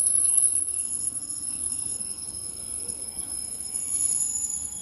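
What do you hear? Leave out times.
A Northern diesel multiple unit runs past the platform with high-pitched wheel squeal that fades away. After a sudden cut, a steady loud rumble of diesel train engines and wheels on rail runs as a Class 156 unit comes in.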